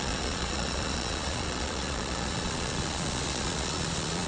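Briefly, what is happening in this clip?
Freightliner FL112 truck's Mercedes-Benz diesel engine idling steadily.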